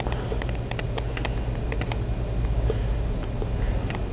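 A cluster of sharp clicks and taps, then a few more near the end, over a steady low hum and hiss.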